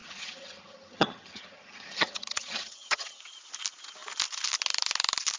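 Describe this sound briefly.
A hammer chipping old mortar off bricks: groups of sharp strikes.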